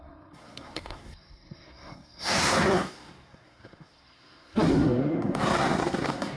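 Two loud firecracker bangs, large Polish bangers (Polenböller), about two seconds apart; the second trails off over about two seconds. Before them come a faint high hiss and a few small sharp clicks.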